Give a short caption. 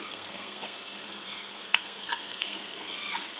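Chopped onion, garlic and green chillies frying in hot oil in a non-stick kadai, a steady sizzle.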